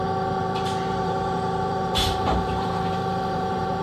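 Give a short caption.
Steady hum of an M7 electric railcar's onboard equipment, with several fixed tones, heard in the car's small restroom. Three short hisses come through it, and there are two sharp knocks.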